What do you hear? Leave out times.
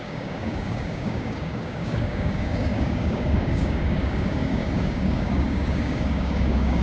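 Electric commuter trains running past on the tracks: a continuous low rumble of wheels and motors.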